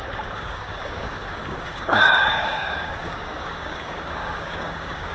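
River current running steadily over a riffle. About two seconds in, a brief louder sound sweeps down in pitch and fades over about a second.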